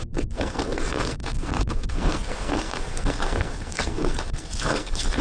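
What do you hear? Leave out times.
Close-miked biting and crunching of soft, powdery shaved ice, a dense run of crackly crunches, with a metal spoon scraping and digging through the ice in the bowl.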